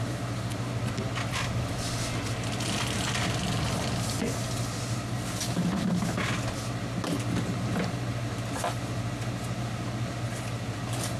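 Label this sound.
paper handling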